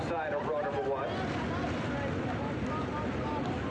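A pack of IMCA sport modified race cars with V8 engines running together around a dirt oval, their several engine notes rising and falling over one another.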